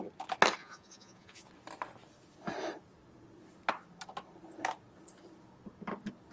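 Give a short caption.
Handling noise as a Tesla mobile connector's plug and cable are picked up and pushed into an AC outlet on an EcoFlow Delta 2 Max power station: scattered sharp clicks and taps of plastic and prongs, with a few short rustles of the cable.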